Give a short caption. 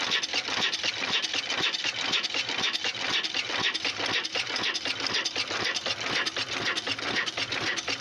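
Large Ruston horizontal diesel engine with a big flywheel running steadily, its fast, even beat and mechanical clatter unbroken throughout.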